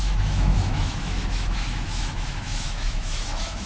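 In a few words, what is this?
blackboard eraser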